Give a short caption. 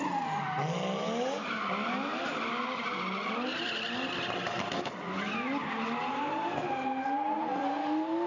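Two drift cars sliding in tandem: their engines rev up and down over and over as the throttle is worked through the slides, over a constant hiss of skidding, squealing tyres.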